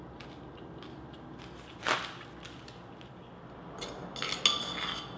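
A spoon scraping and clinking against the inside of a clay mortar, in a cluster of strokes a little after three and a half seconds in, preceded by one louder knock about one and a half seconds in and scattered small clicks.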